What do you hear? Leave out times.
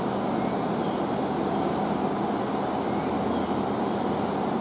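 JR East GV-E400 series diesel-electric railcar with its diesel engine running, a steady low hum that holds an even pitch and level as the railcar pulls slowly away from the platform.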